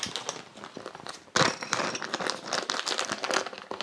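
Small clear plastic bag crinkling as it is handled to take a small part out: a dense run of crackles with a short break about one and a half seconds in, louder after it.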